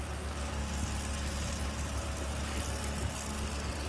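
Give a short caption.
Crawler excavator's diesel engine running with a steady low hum, joined by short clanks and knocks from the bucket and arm as it digs soil and loads it into a tipper truck.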